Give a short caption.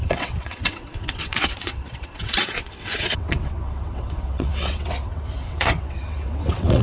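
Clicks, knocks and scrapes of camping gear being handled on a wooden deck.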